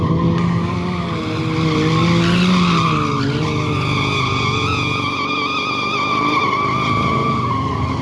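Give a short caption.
Sport-bike engines revving hard during stunt riding.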